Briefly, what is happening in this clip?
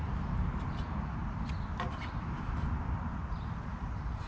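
Scattered light clicks and knocks, like fishing tackle being handled, over a steady low rumble.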